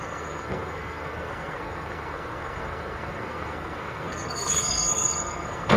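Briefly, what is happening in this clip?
DD51 twin-engine diesel-hydraulic locomotive with a train of rail-carrying flat wagons coming to a stop.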